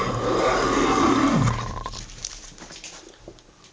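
A small hand plane shaving along the corner of a pressure-treated wood baluster: one long planing stroke that is loudest in the first two seconds, then tails off into lighter scraping, as the corner is chamfered toward an octagonal handle.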